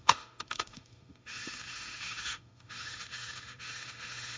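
A sharp knock with a couple of small clicks, then harsh scraping in three stretches of about a second each as the broken plastic toy car is worked apart by hand.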